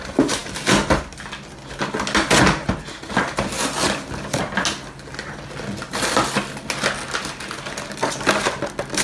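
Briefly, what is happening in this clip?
Cardboard toy box being torn open by hand: irregular ripping, scraping and crinkling of card and paper.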